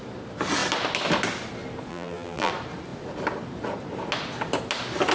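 Scattered clicks and light knocks of engine parts being handled on a workbench: a fuel hose and a snowmobile oil injection pump being worked beside an aluminium engine crankcase. There is a cluster of sharp knocks about half a second in and a few more through the second half.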